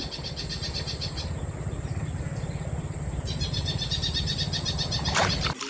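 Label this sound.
insects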